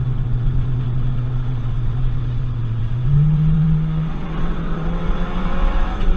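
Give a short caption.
Audi TT's engine heard from inside the cabin, pulling hard at track speed.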